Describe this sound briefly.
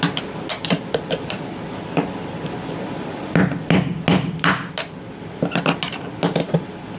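Hammer blows on a long metal rod used as a drift through the bearing bore of the washing machine's plastic outer tub, trying to knock out a worn drum bearing. Sharp metallic knocks come in irregular runs.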